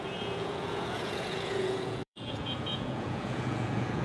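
Street traffic noise, steady and moderately loud, with motor vehicles passing on the road. The sound cuts out for a moment about two seconds in.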